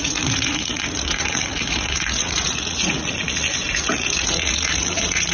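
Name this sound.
water tap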